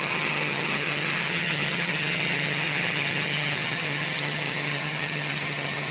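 A motor vehicle passing on a wet road: engine hum and tyre hiss swell to a peak about one and a half to two and a half seconds in, then fade, over a steady hiss.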